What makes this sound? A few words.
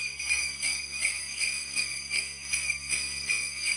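sleigh bells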